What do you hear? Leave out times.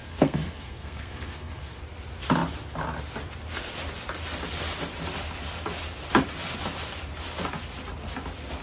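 Thin plastic bag and plastic wrapping rustling and crinkling as they are handled, with a few sharp knocks of a hard plastic bucket spread through.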